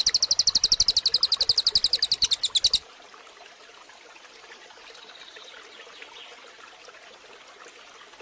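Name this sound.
songbird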